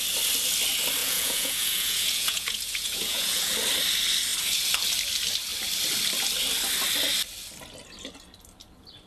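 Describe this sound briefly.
Bathroom tap running water into a sink.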